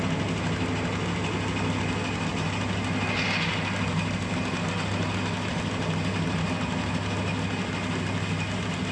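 Diesel injection-pump test bench running steadily, its drive spinning a Mitsubishi 4D56 distributor-type injection pump with a low, even hum. A brief hiss comes about three and a half seconds in.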